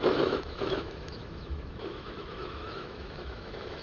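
Radio-controlled buggy running over loose gravel and dirt, with two loud gusts of grit-and-tyre noise near the start, then a fainter motor whine as it drives on.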